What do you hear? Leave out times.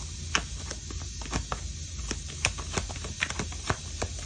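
Scattered light clicks and taps at an irregular pace, a few of them sharper than the rest, over a steady low hum and hiss.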